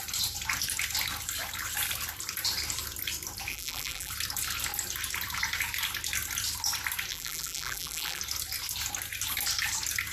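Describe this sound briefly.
Hot liquid chocolate agar-agar pudding being poured in a thin stream from a plastic measuring jug into small plastic cups: a faint, steady trickle with many small clicks, over a low rumble.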